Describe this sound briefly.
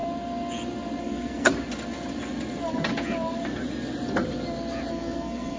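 JCB 3DX Plus backhoe loader running under work, its engine rumbling with a steady high whine that dips briefly around several sharp knocks from the digging and loading.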